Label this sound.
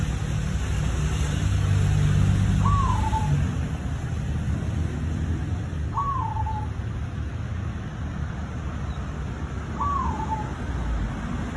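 zebra dove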